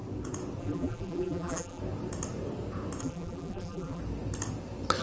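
Computer mouse button clicking, faint, about six separate clicks at an uneven pace, the last a little louder, over a low room hum.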